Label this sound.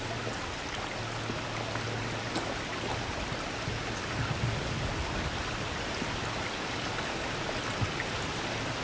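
river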